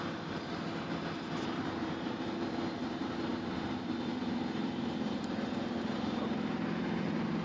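Steady cabin noise of a moving minibus: engine drone mixed with road rumble, a continuous low hum that grows slightly louder near the end.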